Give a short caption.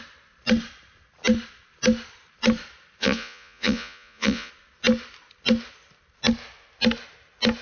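Steady, even blows driving an axe into a log along its crack to split it into boards.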